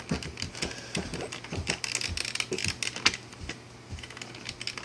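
Irregular clicking and clattering of plastic toy train engines handled and pushed by hand against plastic track and a wooden table edge, several light knocks a second.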